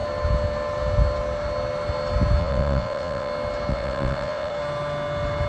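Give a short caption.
The electric hydraulic pump motor of a JLG 10RS electric scissor lift whines steadily as the platform is raised.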